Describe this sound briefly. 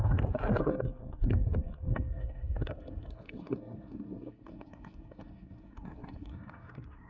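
Water splashing and wind noise at the surface.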